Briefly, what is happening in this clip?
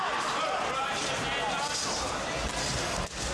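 Boxing gloves thudding as punches land to the body during close-range infighting in a clinch, with shouting from ringside over them.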